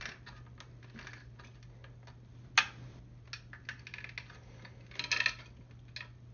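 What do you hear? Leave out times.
Hand-cranked paper crimper's gears and rollers clicking unevenly as it is cranked, forcing a stiff headset wire through.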